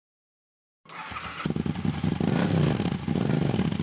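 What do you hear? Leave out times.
A vehicle engine revving hard.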